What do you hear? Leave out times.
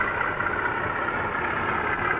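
Model Class 37 diesel locomotive's sound-decoder engine running steadily, mixed with the running noise of the model train on its track.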